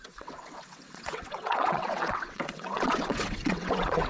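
Water splashing and sloshing around a kayak, in irregular bursts beginning about a second in.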